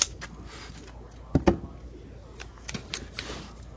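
Paper and tape being handled at a craft desk: a strip of tape pressed along a folded paper edge, giving a few light clicks, the sharpest just after the start, and two brief soft rustles.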